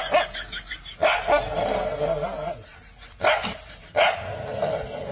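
A black-and-tan dog barking aggressively at its own reflection in a mirror, in about four loud bouts with short pauses between.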